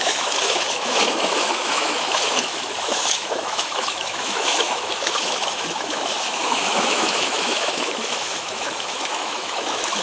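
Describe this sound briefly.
Sea water washing and splashing steadily among the rocks and boulders of a rocky Black Sea shore, a constant rushing wash that swells and eases a little without a clear rhythm.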